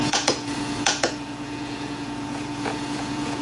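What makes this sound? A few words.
radio transmitter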